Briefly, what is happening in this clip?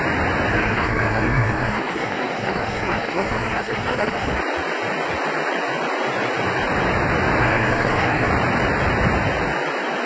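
Steady roar of storm wind, with gusts buffeting the microphone in a low rumble that drops away a few times.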